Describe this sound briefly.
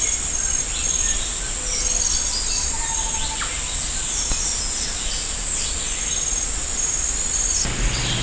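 Insects buzzing steadily at a high pitch, with scattered bird chirps.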